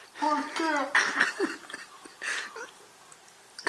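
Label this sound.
laughter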